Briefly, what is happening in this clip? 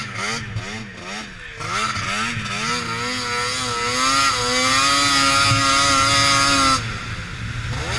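Ski-Doo 600RS snowmobile's two-stroke engine running at low revs.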